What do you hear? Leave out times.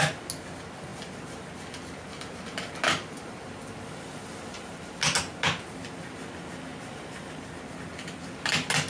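Small screwdriver clicking against the screws and plastic bottom case of a laptop as the screws are backed out one by one.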